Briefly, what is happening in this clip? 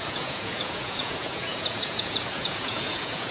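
Outdoor ambience.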